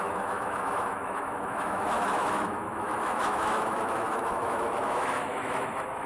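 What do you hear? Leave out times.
Jet aircraft flying past in close formation.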